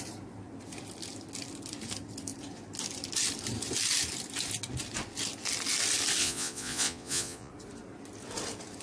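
Aluminium foil crinkling and tearing in irregular crackles as fingers peel it away from around a baked cake, loudest a little past the middle.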